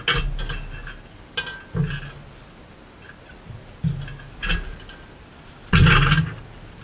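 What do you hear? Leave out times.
Irregular taps, clicks and clinks as a sulphur-crested cockatoo feeds on seed at a metal feeder right against the camera, its beak and feet knocking on the rim.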